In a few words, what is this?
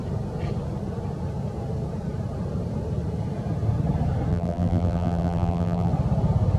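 rumble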